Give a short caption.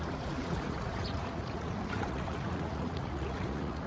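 Small waves lapping against a rocky lakeshore: a steady wash of water noise that swells louder several times.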